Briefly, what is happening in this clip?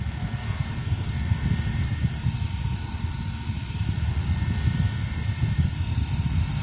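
Small homemade electric fan running steadily, its spinning blades blowing air with a low rumble and a faint steady whine.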